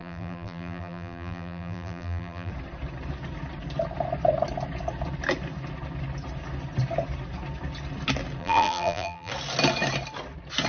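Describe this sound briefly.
Liquid poured into a glass.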